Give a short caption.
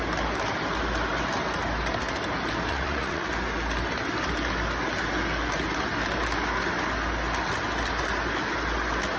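Model freight train running along its track: a steady rolling noise of the wheels and motor with a low, uneven pulsing hum.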